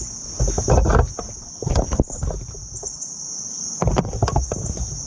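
A steady, high-pitched chorus of insects keeps up throughout. Over it come several dull knocks and bumps, about one, two and four seconds in, with a sharp click just after two seconds.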